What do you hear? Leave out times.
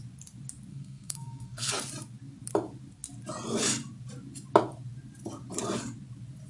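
Wooden spatula stirring thick haleem in a metal pot, making repeated scraping sounds and a few sharp knocks against the pot, over a steady low hum.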